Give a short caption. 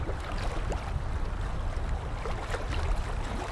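Ocean waves sloshing and splashing over a low rumble of surf, slowly fading out.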